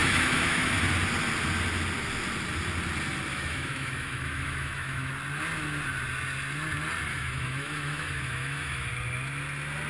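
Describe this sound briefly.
Polaris snowmobile engine heard from the rider's seat: it runs steadily.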